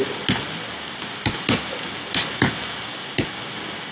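Computer keyboard being typed on: about seven separate keystrokes, spaced unevenly.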